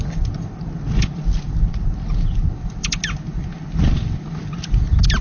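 Small songbirds calling with quick downward-sliding chirps, a few about two and a half seconds in and a rapid run near the end, over soft ticks and low thumps.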